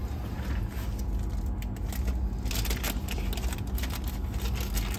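Light clicks and rustling of small parts being handled on a workbench, with a denser rustle about three seconds in, over a steady low hum.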